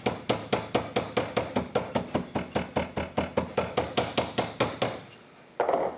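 Small hammer tapping rapidly and evenly, about four light blows a second, flattening a rope crankshaft seal on a bench vise. The tapping stops about four and a half seconds in, and a brief scuffing noise follows near the end.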